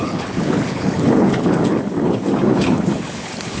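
Wind buffeting the microphone on a sailboat under way, over the wash of water along the hull. It swells for a second or two in the middle.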